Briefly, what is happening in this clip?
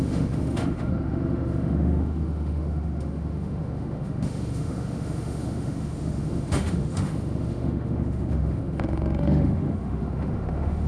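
City bus running, heard from inside the passenger cabin: a steady low engine hum with road noise, and a few short knocks and rattles.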